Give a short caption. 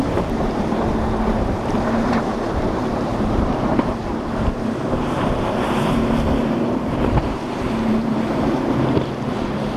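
Outboard engines of center-console boats running at speed through choppy water, a steady engine drone under splashing spray and waves, with wind buffeting the microphone.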